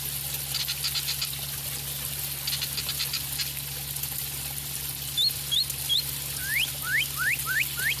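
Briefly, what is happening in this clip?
Juvenile (spotted, 'trotol') white-rumped shama calling: short clicks and falling whistled slurs.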